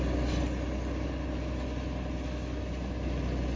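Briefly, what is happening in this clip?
Scania R-series semi-truck with a loaded grain trailer, its diesel engine running as it drives slowly past at close range. The engine is loudest early on as the cab passes.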